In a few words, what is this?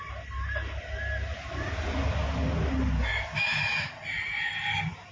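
rooster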